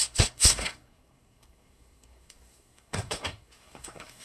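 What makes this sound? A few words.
cordless drill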